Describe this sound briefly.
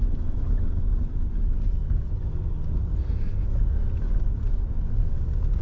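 Jeep Wrangler ploughing through deep powder, heard from inside the cab: a steady engine and tyre rumble mixed with the noise of snow pushing against the front and over the windshield. The engine is held back by traction control cutting in on the wheelspin.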